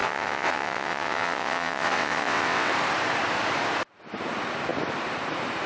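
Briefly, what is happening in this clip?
Muddy, debris-laden flood water rushing down a rocky mountain stream bed in a steady, loud rush.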